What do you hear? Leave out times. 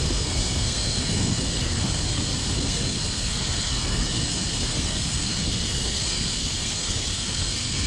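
Zipline trolley's pulley wheels running along the steel cable at speed: a steady, loud whirring rush with a low rumble that swells and eases a few times, mixed with wind on the microphone.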